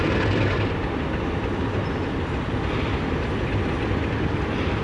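A diesel locomotive and Beyer-Garratt steam locomotive 6029 standing at the head of a train: a steady low rumble with a hiss that swells about half a second in, again around three seconds, and near the end.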